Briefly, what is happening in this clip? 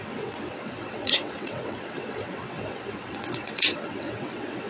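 Hard plastic Bakugan Geoforge Dragonoid toy parts clicking as they are handled and fitted together.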